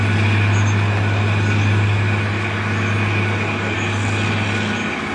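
A vehicle engine droning steadily at a constant low pitch, easing slightly about five seconds in.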